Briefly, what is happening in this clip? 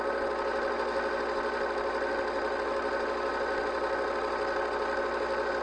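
8mm film projector running steadily, its motor hum and mechanical clatter even and unchanging, recorded during the transfer of a silent home movie.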